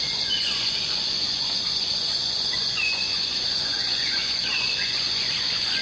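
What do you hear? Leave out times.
Nature ambience: a steady high insect drone with scattered short bird chirps.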